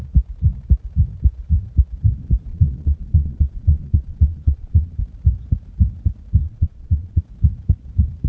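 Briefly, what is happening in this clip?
Human heartbeat recorded close to the chest: a steady run of low, muffled lub-dub thuds, from a heart just after drinking a Monster energy drink in the bath and being pressed on.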